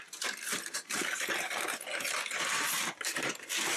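Cardboard retail box being opened by hand: flaps and card scraping and sliding against each other, with many small clicks and rustles and a longer sliding scrape in the middle.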